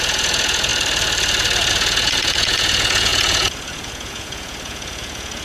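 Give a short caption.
Farm tractor engine running and growing steadily louder as the tractor draws near, with a few sharp metallic clanks along the way.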